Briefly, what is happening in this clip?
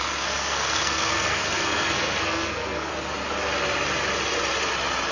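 Tractor engine running steadily, with a low hum under a broad, even rushing noise.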